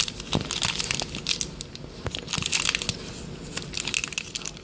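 Shopkins blind bag wrapper crinkling in fingers as they squeeze and pull at it, trying to tear it open. The crackling comes in irregular bursts, because the bag is hard to open.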